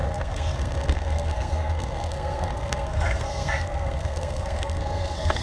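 Wind buffeting the microphone of a camera on a road bike ridden at speed, over a steady hum of tyres on tarmac.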